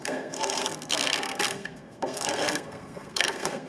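Utility knife slicing off the excess screen mesh along the spline channel of a screen door frame, a rasping cut in four strokes.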